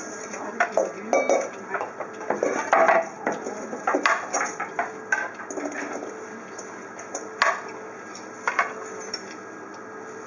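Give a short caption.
Kitchen clatter as several people peel vegetables: knives and peelers knocking on wooden cutting boards and utensils clinking against metal bowls, in irregular sharp taps with a few louder knocks.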